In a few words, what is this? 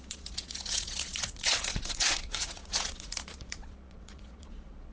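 card pack wrapper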